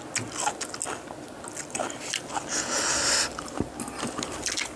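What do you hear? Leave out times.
A person chewing and biting into boiled frog wrapped in lettuce leaves, a steady string of short, sharp crunches.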